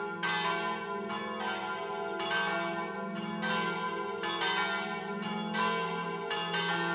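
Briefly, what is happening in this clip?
Peal of three church bells, tuned in a slightly flat F3 and swung in the Friulian 'a slancio' style, ringing continuously with overlapping strikes. The small and large bells were cast by G.B. De Poli in 1951 and 1930.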